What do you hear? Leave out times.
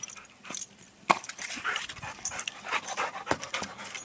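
A dog panting.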